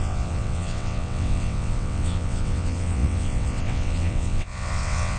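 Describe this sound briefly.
Sonalika DI 47 RX tractor's three-cylinder diesel engine running steadily, pulling a fully loaded trolley.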